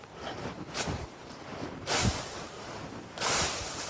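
Long-handled pruning hook slashing upward through hornbeam shoots: a series of swishing, rustling cuts a little over a second apart, the last one the longest.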